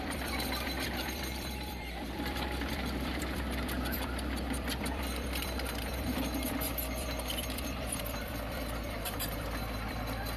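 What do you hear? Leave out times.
Heavy diesel earthmoving machinery running steadily, with frequent clanks and rattles of metal and rock.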